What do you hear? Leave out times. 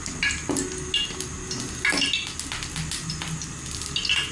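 Egg-dipped bread slices sizzling as they fry in oil in a flat pan, with scattered clicks and knocks.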